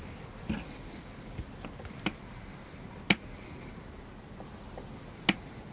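A dull thump right at the start, then four sharp clicks spaced a second or two apart, the loudest a little over two and a half seconds in, over a faint steady hiss.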